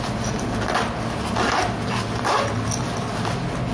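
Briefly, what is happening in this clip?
Zipper of a fabric waist bag being worked in short, irregular rasping strokes, about eight of them, as the bag's compartments are opened and handled.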